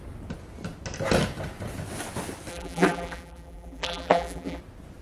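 Hands rummaging in a cardboard box and setting plastic stick-vacuum parts down on a wooden floor: a few short rustles and light knocks, the loudest about two and a half seconds in.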